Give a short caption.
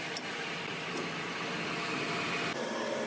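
Metal lathe running with a twist drill in the tailstock boring into a spinning steel workpiece: a steady machine whir with a cutting hiss.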